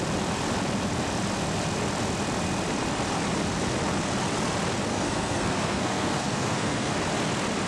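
Aircraft engine running steadily, heard from aboard the aircraft filming from the air: an even noise with no rhythm and no change in pitch.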